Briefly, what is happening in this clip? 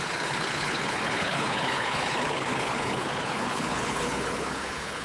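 A heavy motor vehicle's engine running with a low hum.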